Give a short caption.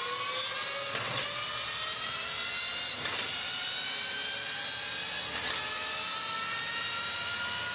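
Brammo Engage electric motorcycle with an IET powertrain driven hard on a roller dyno.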